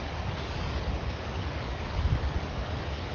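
Steady rushing noise with an uneven low rumble: wind buffeting the microphone outdoors.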